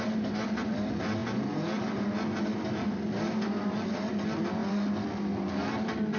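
A car engine running steadily, with a dense crackling over it.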